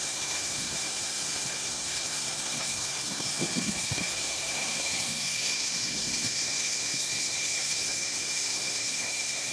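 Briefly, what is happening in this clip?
Automatic truck tyre washer running: many pressurised water jets from the nozzle bars spraying and splashing onto the steel grates in a loud, steady rushing hiss, with a thin steady whine underneath.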